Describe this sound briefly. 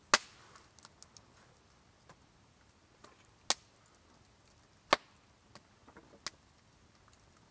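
Hand knife work on a small object: a handful of sharp snaps and clicks at uneven spacing, five of them loud, with fainter ticks between.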